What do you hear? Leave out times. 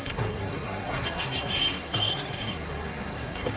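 Street traffic: vehicle engines running steadily, with voices in the background.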